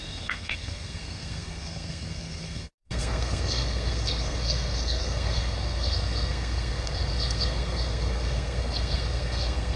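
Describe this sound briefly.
Outdoor ambience.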